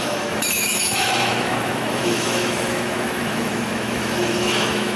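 Steady room noise of a large gym hall with a low hum, and a sudden change in the sound about half a second in.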